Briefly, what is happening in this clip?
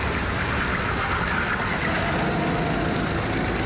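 Go-kart engine running at racing speed.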